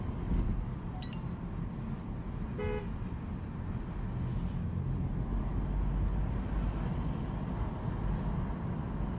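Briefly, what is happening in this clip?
A car driving steadily, with a continuous low rumble of engine and road noise.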